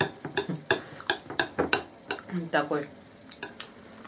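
Metal spoon clinking and scraping against a glass bowl while salad is scooped up: a quick run of sharp clicks, about three a second, then a few more near the end.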